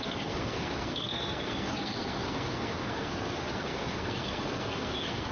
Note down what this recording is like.
Ho usato uno Zoom H2n con il filtro antivento nuovo di pacca.